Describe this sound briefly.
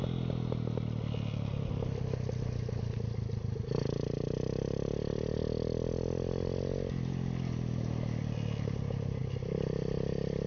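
Small 125 cc four-stroke engine of a motorized beer-crate kart running under way, its pitch rising and falling with the throttle.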